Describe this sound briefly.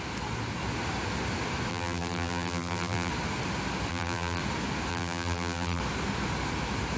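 Steady rushing of water pouring down a large stepped fountain cascade, an even noise with no breaks.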